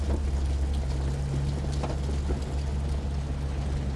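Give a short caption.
A vehicle's engine running steadily as it drives along a shingle beach, heard from inside the cab, with scattered small crackles from the tyres rolling over pebbles.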